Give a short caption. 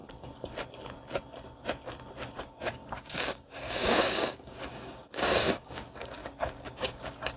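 Slurping tom yum rice noodles: about five loud slurps with wet chewing and small mouth clicks in between.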